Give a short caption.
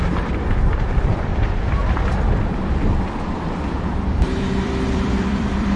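Steady wind and road noise from riding a Sleeper XP e-bike, with a low hum that shifts in pitch a few times.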